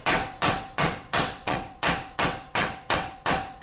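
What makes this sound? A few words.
hammer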